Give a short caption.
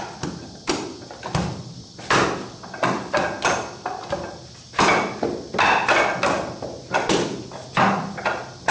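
Wing Chun wooden dummy being struck through its form: a quick, irregular run of sharp wooden knocks and slaps as hands and forearms hit the dummy's wooden arms and padded trunk, often two or three in fast succession.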